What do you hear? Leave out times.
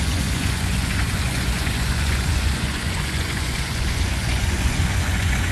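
Fountain jets spraying and splashing steadily into a stone basin, a continuous rain-like hiss, over a low rumble of city traffic.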